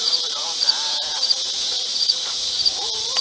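Steady high-pitched insect buzzing across an open field, pulsing in a quick double chirp about twice a second. A faint drawn-out call rises in pitch and holds near the end.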